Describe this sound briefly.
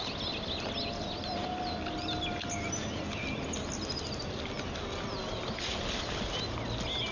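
A rooster crowing and chickens clucking, with scattered sharp clicks and knocks.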